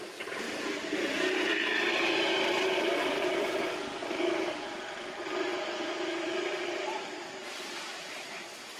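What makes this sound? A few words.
outdoor ambience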